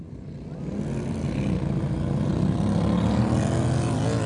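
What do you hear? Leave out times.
Several racing lawn mowers' small engines revving hard as they pass one after another, the sound swelling and fading with each pass and their pitch shifting.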